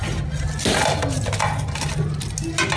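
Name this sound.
cooking pot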